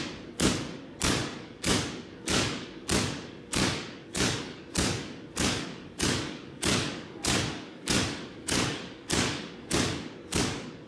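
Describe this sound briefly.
Artificial lightning from a giant Van de Graaff generator arcing onto a metal Faraday cage: a steady low hum.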